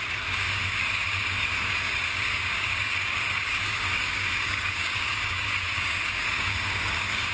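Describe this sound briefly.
Kawasaki ZX-6R inline-four sport bike cruising at steady freeway speed, heard from a camera mounted on the bike: a loud, unchanging rush of wind over the microphone mixed with the drone of engine and road. No revving or gear changes.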